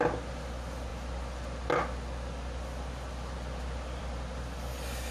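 Two sharp clacks about a second and a half apart as parts of a small blower fan motor are handled and set on a workbench, then a faint rustle near the end. A steady low hum runs underneath.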